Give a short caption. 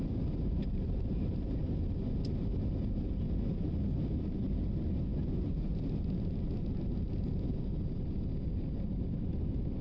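Jet airliner engines at takeoff heard from inside the cabin.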